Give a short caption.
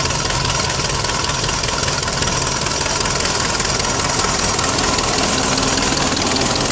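Large vintage farm tractor's engine running steadily under load as it pulls a plow past at close range.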